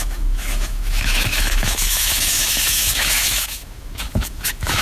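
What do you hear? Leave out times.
Hand sanding a thin tin-plate sheet with fine-grit sandpaper: about four bouts of quick back-and-forth rubbing strokes with short pauses between them.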